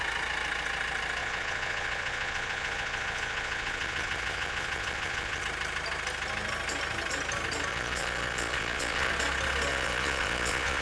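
Tractor engine running steadily with a fast, even chugging, growing a little louder about nine and a half seconds in.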